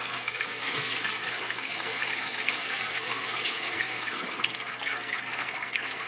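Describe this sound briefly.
Steady trickle of running water in a home aquarium, with fine splashing and bubbling throughout.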